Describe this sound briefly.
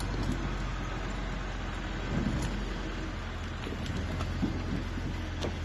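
Forest tractor's engine running steadily under load as it crawls over rough ground.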